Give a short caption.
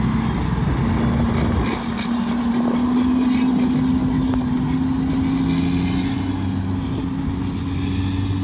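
Heavy diesel truck engine running while driving.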